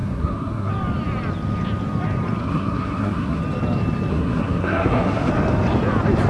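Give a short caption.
Indistinct background voices over a dense noise that grows slowly louder.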